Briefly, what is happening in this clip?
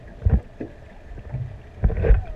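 Underwater sound beside gray whales: water noise with faint wavering tones, which are taken for gray whale calls, and a few low thumps.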